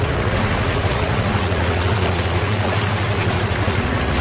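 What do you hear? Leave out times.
Steady running water, like a stream, over a constant low hum.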